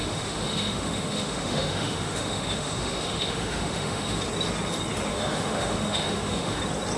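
Garden ambience: a steady low rumble and a thin steady high tone, with faint short bird chirps scattered through.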